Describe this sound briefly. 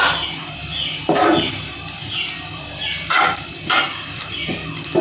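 A stainless steel spoon stirring crumbled bread upma in a non-stick pan, scraping and knocking against the pan about half a dozen times at uneven intervals.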